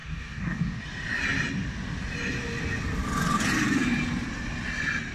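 Ganz-Mavag ŽFBH 411 series electric multiple unit passing close by on its rails. The running noise grows louder to a peak a little past the middle, then fades as the train goes by.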